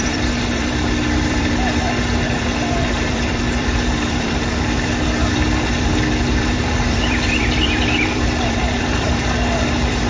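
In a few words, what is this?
hum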